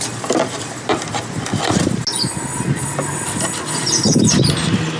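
Wooden board knocking and scraping against the sides of a wooden box as it is set in and pressed into place, a few light knocks early and the loudest bump about four seconds in. Birds chirp faintly in the background.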